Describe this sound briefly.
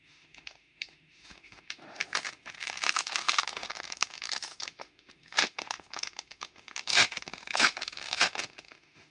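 Foil Pokémon booster pack wrapper being crinkled and torn open.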